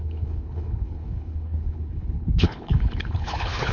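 Water splashing and sloshing as a hand grabs a fish in shallow water, starting about two and a half seconds in and lasting about a second and a half, over a low steady rumble.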